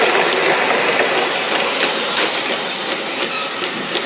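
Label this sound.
model train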